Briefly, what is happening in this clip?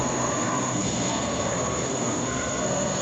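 Steady high-pitched drone of night insects in a chorus, with distant dogs barking now and then under it.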